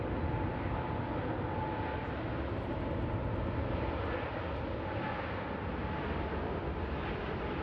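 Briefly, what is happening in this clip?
Twin GE90 turbofans of a Boeing 777-200ER at takeoff thrust during the takeoff roll: a loud, steady jet noise.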